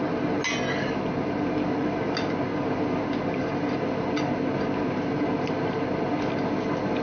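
Metal spoon and fork clinking and scraping against a ceramic plate while spreading soft cheese on a flatbread: one sharp clink about half a second in, then a few lighter taps. A steady low hum runs underneath.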